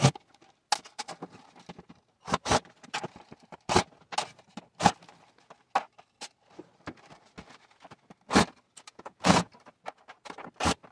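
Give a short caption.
Irregular knocks, taps and clatter of a plastic refrigerator liner being handled and shifted about during disassembly.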